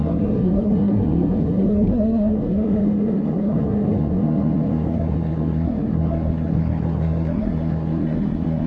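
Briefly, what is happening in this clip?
An engine running at a steady pitch.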